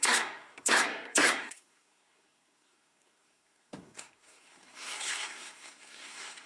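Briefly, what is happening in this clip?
Pneumatic fastening gun driving fasteners through asphalt roof shingles into plywood sheathing: sharp shots in quick runs of two to four, with pauses between runs.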